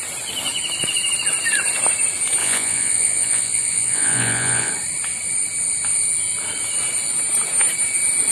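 Rustling of fern fronds and undergrowth as a hand brushes through the plants and the camera moves, with a few faint snaps. Over it runs a steady high-pitched drone, with a short falling trill about half a second in and a brief low hum about four and a half seconds in.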